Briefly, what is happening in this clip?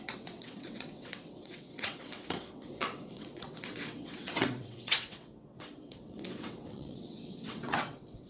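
Plastic cling film crinkling and crackling as it is pulled off the roll and stretched around a glass jar, in short irregular rustles.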